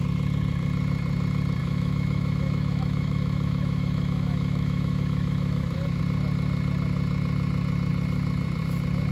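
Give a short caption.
Flatbed tow truck's engine idling steadily.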